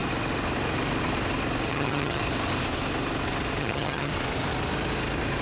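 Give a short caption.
Racing kart engine heard onboard, running hard through a lap with wind noise on the microphone.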